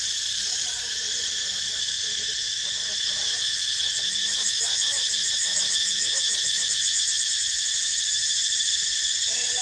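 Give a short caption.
Cicadas droning steadily in a dense chorus, a high, even buzz with a fast pulsing in its highest part.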